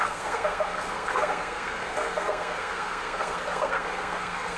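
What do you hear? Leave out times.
High-pressure drain jetter running steadily as its turbo drill nozzle works at a clog in a toilet drain pipe. Irregular knocks and clacks come from the hose as it is fed in by hand.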